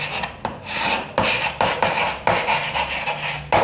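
Chalk scratching on a blackboard as a word is written out in a series of short strokes, with sharp taps of the chalk against the board; the sharpest tap comes near the end.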